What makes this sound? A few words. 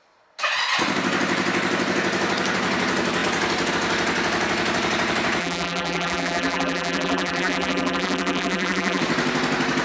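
motorcycle engine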